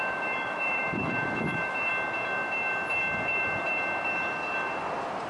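Railroad grade-crossing warning bell ringing, a steady high metallic ring that stops near the end. Wind buffets the microphone throughout.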